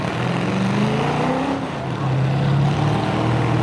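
Engines of full-size demolition derby pickup trucks running and revving, several at once, their pitch rising and falling.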